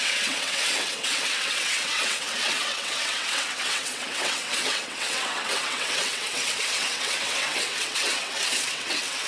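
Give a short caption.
Loaded open coal wagons of a freight train rolling past, their wheels clacking and rattling steadily over the rail joints with a dense metallic rumble.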